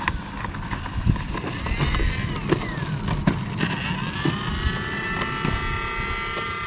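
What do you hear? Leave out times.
Electric brushless motor and propeller of an FMS Ranger 1.8m RC plane whining at low taxi throttle, its pitch rising and falling with the throttle.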